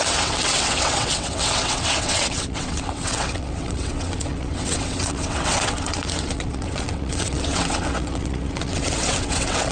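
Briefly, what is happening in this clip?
Paper fast-food bag and sandwich wrapper rustling and crinkling as they are handled.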